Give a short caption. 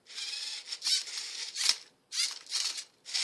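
Lego Mindstorms NXT servo motors of a MindCuber robot whirring in a string of short bursts with brief pauses between, each burst a move as the robot tilts and turns a Rubik's cube, with clicking of the plastic cube and Lego parts.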